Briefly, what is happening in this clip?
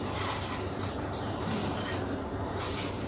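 A steady, high-pitched insect trill, like a cricket, with faint soft rustles of hands mixing moistened flattened rice and spices in a bowl.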